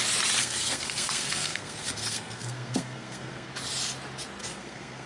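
Sheet of calligraphy paper rustling and sliding as it is shifted by hand, with one sharp tap about three seconds in.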